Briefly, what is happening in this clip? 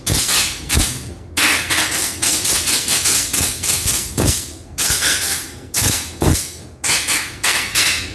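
Compressed-air blow gun blowing dust and dirt out of the stripped-down frame of a portable computerized embroidery machine.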